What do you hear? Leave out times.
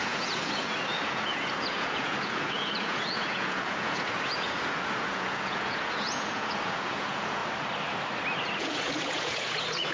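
Steady rush of creek water, with scattered small splashes from a hooked trout fought at the surface.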